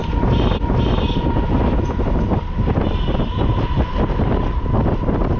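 Riding in a rickshaw on a paved road: steady road rumble with many small rattles and knocks from the rickshaw, plus wind on the microphone. A faint steady whine runs throughout, and a brief high tone sounds about half a second in.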